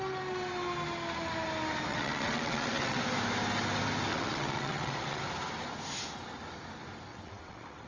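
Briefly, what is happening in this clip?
Fire trucks responding with sirens over the rumble of their diesel engines.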